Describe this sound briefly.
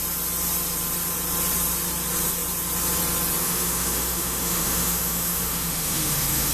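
Engine of a Wood-Mizer band resaw running steadily while it saws poplar boards into lapboard siding.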